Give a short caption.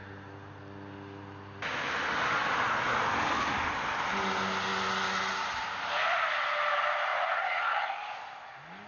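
Cars driven hard on a wet race track.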